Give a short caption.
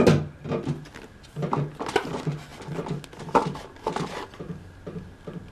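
Plastic parts of a switched-off Makita CL107FD cordless vacuum knocking and rattling as they are handled and pulled apart.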